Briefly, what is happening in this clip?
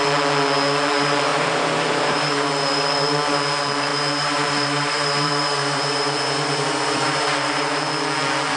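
A MikroKopter hexacopter's six electric motors and propellers whir steadily, heard close from the camera mounted on the craft: a stack of steady tones.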